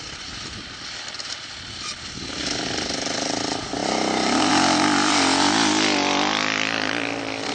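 Off-road rally motorcycle engine approaching: a low rumble at first, then the engine comes in about two and a half seconds in and grows louder, its pitch rising and falling with the throttle.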